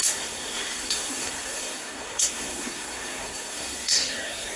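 A puri deep-frying in hot oil in an iron kadai, the oil bubbling and sizzling steadily as the puri is pressed under a perforated steel skimmer so it puffs up. A few sharp clicks of the skimmer against the pan; the last, about four seconds in, rings briefly.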